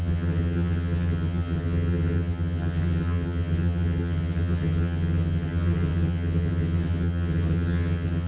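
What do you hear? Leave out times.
Steady low rumble inside the cabin of a Boeing 787-8 airliner as it rolls along the runway and taxiways after landing, with engine noise and wheel rumble mixed together.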